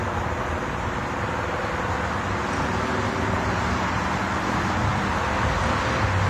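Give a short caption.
Steady low rumble of road traffic, with a faint engine hum.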